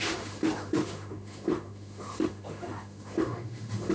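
A toddler clomping across a hard laminate floor in oversized adult shoes: about five uneven knocks of the big shoes hitting the floor.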